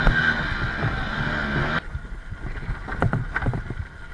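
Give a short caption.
Balkan 50 dirt bike's 50 cc engine running under way on a dirt trail.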